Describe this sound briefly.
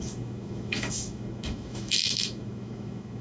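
Handling noise.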